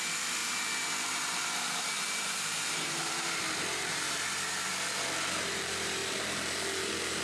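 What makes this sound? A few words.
jigsaw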